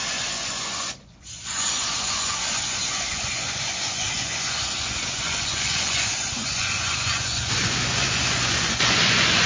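Hose spray nozzle hissing as its water jet washes mud off plastic toy cars. It stops briefly about half a second in, sprays louder for a second or so near the end, then cuts off.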